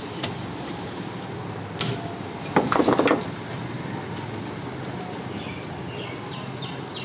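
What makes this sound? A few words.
knocks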